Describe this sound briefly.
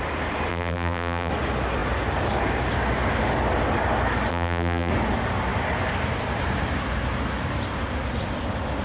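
Steady high-pitched insect chirring from the summer vegetation.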